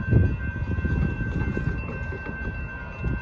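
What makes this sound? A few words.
crossing bell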